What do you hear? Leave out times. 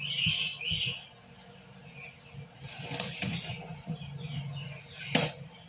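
Someone rummaging among stored bags and boxes to fetch a bag: scattered rustling and handling noises.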